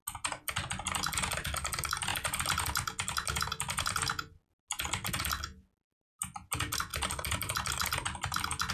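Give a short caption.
Typing on a computer keyboard: quick runs of keystrokes broken by short pauses in which the sound drops out completely.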